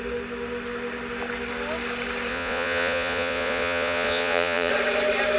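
Steady rush of flowing stream water under a constant droning hum of several held tones, one of which creeps slowly upward in pitch.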